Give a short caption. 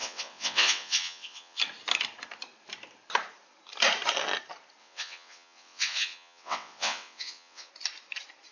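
Large plastic building blocks being pressed together and handled: an irregular run of sharp plastic clicks and clatters, some much louder than others, with short pauses between them.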